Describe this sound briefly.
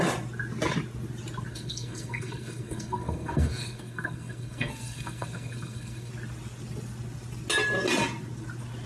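Aluminium cooking pots and lids clanking and scraping.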